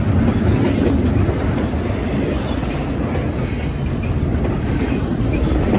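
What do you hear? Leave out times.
Double-stack intermodal freight cars rolling past close by, a steady rumble and clatter of steel wheels on rail.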